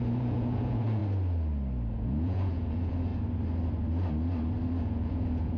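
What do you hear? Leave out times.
Drag-race truck's engine heard from inside its caged cab.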